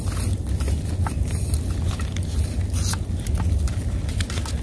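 Butter in its paper wrapper rubbed and smeared around the inside of a metal loaf pan to grease it: soft crinkling and scraping with scattered small clicks, over a low steady rumble.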